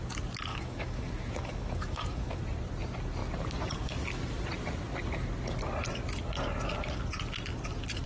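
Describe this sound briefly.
A mouth chewing a wad of three pieces of Bubbaloo Tutti Frutti bubblegum: faint, irregular wet smacks and clicks of the gum.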